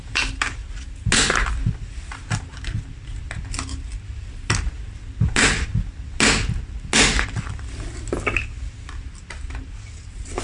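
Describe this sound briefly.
Sledgehammer blows striking a cast disc of Smooth-On Task 12 tooling resin.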